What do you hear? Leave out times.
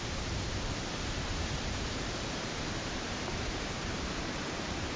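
Steady, even hiss of noise with no distinct event; no shot or other sudden sound stands out.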